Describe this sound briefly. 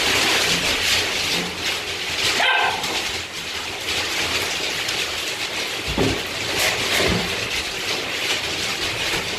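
Seven-week-old Dobermann puppies playing on wood-pellet bedding: a steady rustle of pellets as they move and chew toys.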